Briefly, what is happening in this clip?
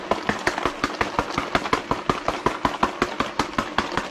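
Sea salt grinder being twisted over the cooking pot.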